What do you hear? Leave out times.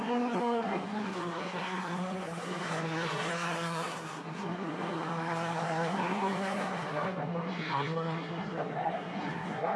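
A field of four-cylinder compact short-track race cars running at pace-lap speed. Their engines rise and fall in pitch as the cars pass, swelling several times.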